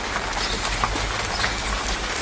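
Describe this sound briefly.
Steady rain pattering on a garden pond and its stones, with many small drop ticks, and the light splashing of house sparrows bathing in the shallows. A few short high chirps sound now and then.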